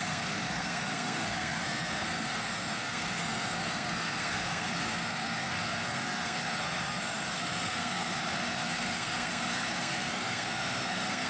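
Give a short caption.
JetCat PHT3 turboshaft turbine of a quarter-scale RC helicopter running on the ground with the main rotor turning slowly.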